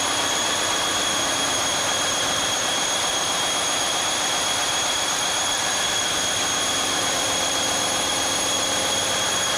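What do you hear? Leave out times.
V-46-4 V12 tank diesel engine running steadily on a test stand after a light load, with a high steady whine over the engine noise.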